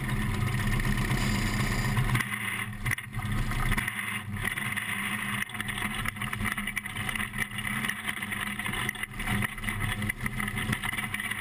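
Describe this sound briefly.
Onboard sound of a small winged dirt-track race car's engine running hard and steadily.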